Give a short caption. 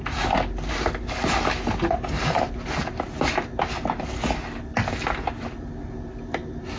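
Metal spoon stirring a kidney bean, cheese and onion mixture in a plastic bowl.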